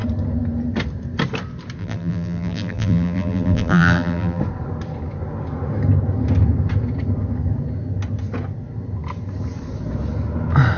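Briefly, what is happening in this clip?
Minivan driving, heard from inside the cabin.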